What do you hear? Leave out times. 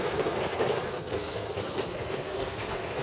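Motorcycle running at steady road speed, its engine drone mixed with wind rushing over the microphone.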